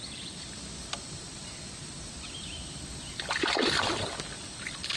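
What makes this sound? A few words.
fish splashing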